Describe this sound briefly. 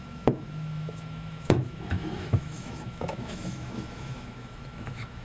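Handling noise of a Canon TX film SLR with a long zoom lens: a few sharp clicks and knocks spread out, as the camera and lens are turned over and set on a wooden table.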